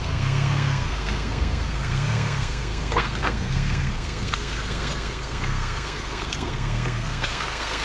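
Ford Ranger Wildtrak pickup on the move: a steady low rumble of engine and driving noise that swells and eases every second or two, with a few short sharp knocks.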